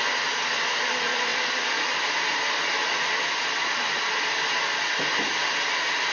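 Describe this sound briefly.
Bee vacuum running steadily, a motor whine over a rush of air as it sucks up bees.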